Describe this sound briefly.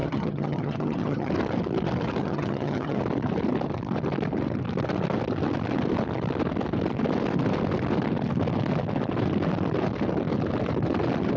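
A motorcycle at cruising speed: steady wind rushing over the microphone, with engine and road noise underneath.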